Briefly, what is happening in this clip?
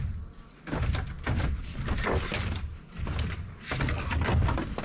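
Irregular hollow knocks and clatters of bamboo poles and wood being handled and dropped onto a pile, over a faint insect buzz.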